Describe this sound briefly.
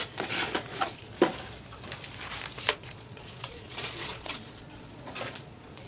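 Plastic shrink-wrap from a trading-card box crinkling and rustling as it is pulled off and handled, in scattered faint crackles with a few sharper clicks.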